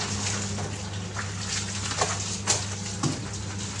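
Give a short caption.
Water dribbling and splashing at a wall tap, with a few small knocks and clicks of handling, over a steady low hum.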